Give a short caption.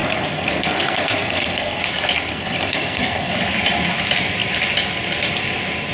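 Model railway train, a G5 tank locomotive and its coaches, running away along the track: irregular light clicks of wheels over rail joints and pointwork over a steady hiss, slowly fading as it goes.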